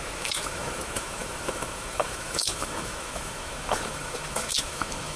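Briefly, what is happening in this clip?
Thin asparagus stalks being laid by hand into a shallow pan of boiling water.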